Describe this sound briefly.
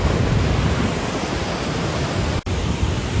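Loud, steady rush of fast-flowing water from the Niagara River.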